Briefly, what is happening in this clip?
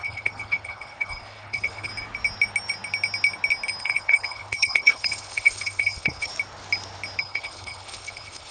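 Small cowbell on a dog's collar clinking rapidly and unevenly as the dog moves and sniffs about, in runs of quick strikes broken by short pauses.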